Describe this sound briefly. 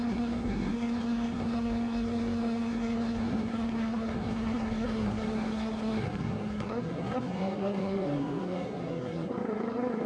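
Royal Enfield Continental GT 650's 648 cc parallel-twin running through an aftermarket Diablo full exhaust, heard from the saddle while riding. It holds a steady engine note for most of the stretch.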